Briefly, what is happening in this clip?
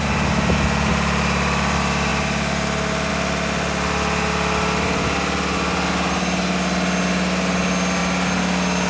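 Tamrock Robolt 07 rock bolter running steadily.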